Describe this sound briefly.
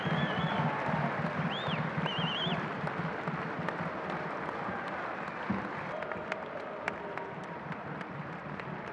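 Football crowd applauding in a stadium.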